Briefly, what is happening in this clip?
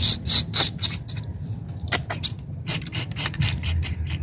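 People sucking cooked horn snails out of their shells while eating.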